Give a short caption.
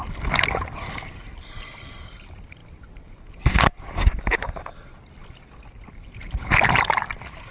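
Sea water splashing and sloshing over a camera held at the waterline, in repeated surges.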